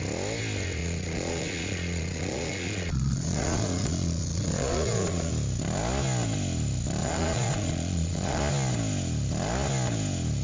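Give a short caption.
Ducati Scrambler 800's air-cooled L-twin running through a GPR Furore Nero silencer, revved over and over with throttle blips.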